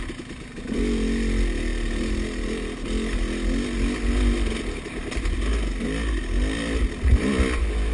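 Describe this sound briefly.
Off-road dirt bike engine revving up and down constantly as it is ridden hard along a rough trail.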